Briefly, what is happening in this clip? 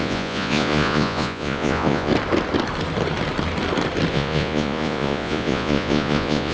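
LEGO City Cargo Train 7939, motorised with Power Functions, running along its plastic track, heard from on board one of its wagons: a steady rattle of plastic wheels and couplings with many small clicks.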